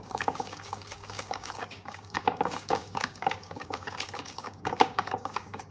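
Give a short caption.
Hand whisk beating a thick, wet batter in a plastic bowl: an irregular run of clicks and taps against the bowl with wet slapping of the batter.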